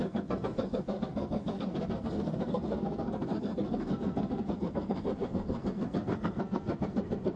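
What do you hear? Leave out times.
USATC S160 2-8-0 steam locomotives multiple-heading a train.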